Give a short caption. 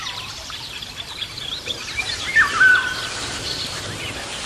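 Many birds calling over a steady background hiss, in short whistled notes that slide up and down in pitch.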